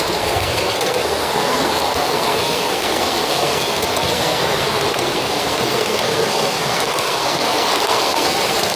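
HO-scale model train running on track: a steady rolling rush of wheels on rail and motor, with scattered faint clicks.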